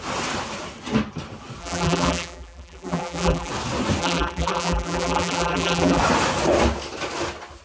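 Cardboard boxes being handled: shoe boxes scraping and rustling against the inside of a large cardboard shipping carton as they are pulled out, with a few knocks, the sharpest about six and a half seconds in.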